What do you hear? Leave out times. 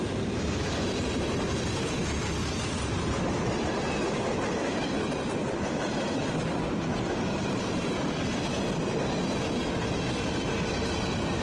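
Freight cars of a CSX train, covered hoppers and bulkhead flatcars, rolling past close by. The steel wheels make a steady rumble and clatter over the rail joints.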